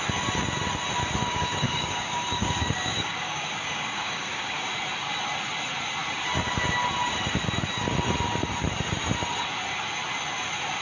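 Sawmill band saw running steadily while red meranti boards are fed through it. Two cuts are heard, the first starting just after the start and lasting about three seconds, the second starting about six and a half seconds in. Each brings a harsher, louder cutting sound over the machine's steady running.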